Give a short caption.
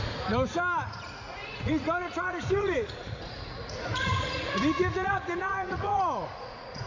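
Sounds of a basketball game in a gym: a ball dribbling on the hardwood, sneakers squeaking in short sliding chirps, and voices of players and spectators echoing in the hall.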